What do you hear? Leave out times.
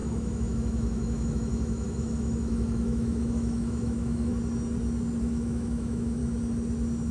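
Steady cabin drone of a Boeing 717-2BL airliner: rumble of its rear-mounted Rolls-Royce BR715 jet engines and airflow, with a steady low hum on top.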